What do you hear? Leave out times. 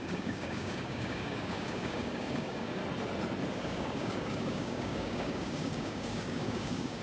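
Freight train wagons rolling steadily over a level crossing, their wheels clacking over the rail joints.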